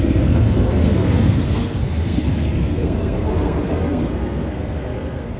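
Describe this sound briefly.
Freight train of double-stack container cars and an autorack rolling past at close range, steel wheels running on the rails.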